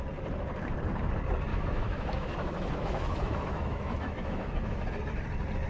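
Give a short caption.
Boat's outboard motor idling, a steady low rumble.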